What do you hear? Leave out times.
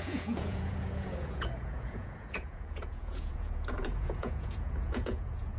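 Metal clanks and clicks of tools and parts as a rear spare-tire bracket is bolted on.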